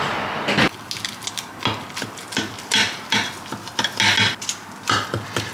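A large kitchen knife cutting a baked egg bake into portions in a ceramic baking dish, the blade knocking and scraping against the dish in a run of sharp, irregular clicks, a couple a second.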